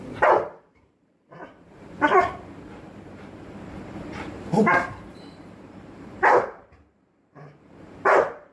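Yellow Labrador barking in play, five short loud barks about two seconds apart.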